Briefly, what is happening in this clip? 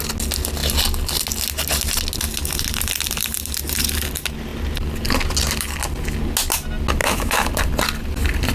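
Small clear plastic snack bags crinkling in the hands in dense, irregular crackles as they are handled and opened. Small dry hamster treats are tipped from a bag into a plastic storage box.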